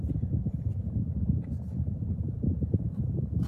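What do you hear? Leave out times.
Low, steady rumble of a car heard from inside the cabin, with a few faint clicks.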